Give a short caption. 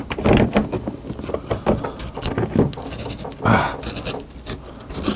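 Knife blade scraping and clicking against the thick, rough shell of a large river oyster as it is worked into the hinge and pried to shuck it raw. Irregular sharp clicks and short scrapes.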